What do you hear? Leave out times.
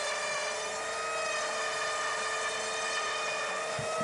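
Mafell insulation rope saw cutting through a 60 mm wood-fibre insulation board along its guide rail: a loud, steady motor whine.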